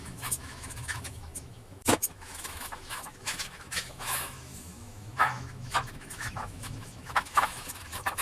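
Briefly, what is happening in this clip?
Knife blade scraping and clicking against an aluminium idli plate as steamed idlis are prised out of their moulds, in irregular short strokes.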